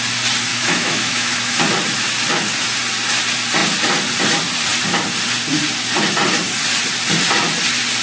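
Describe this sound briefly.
Sausage sizzling in a frying pan on a gas stove while a spatula stirs and scrapes it around in irregular strokes.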